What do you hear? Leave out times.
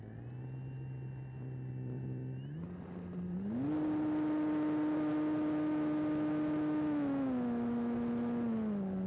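Radio-controlled T-28 model airplane's engine and propeller heard from on board, the pitch changing in steps with the throttle.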